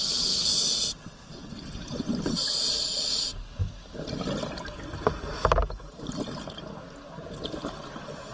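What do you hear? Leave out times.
Scuba diver breathing through a regulator underwater.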